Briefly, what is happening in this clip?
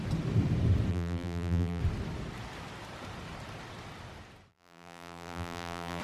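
Thunder rumbling.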